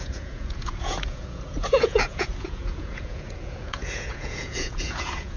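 Two dogs play-wrestling, with scuffs and short dog vocal sounds, loudest about two seconds in. A steady low rumble runs underneath.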